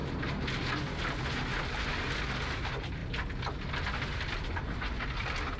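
Inside a 1997 Mercedes-Benz C180 rally car driving fast on gravel: the engine running hard under a dense hiss of loose gravel and stones pelting the underbody and wheel arches, many sharp hits, heaviest in the first half.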